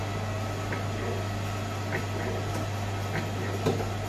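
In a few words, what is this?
dough sheeter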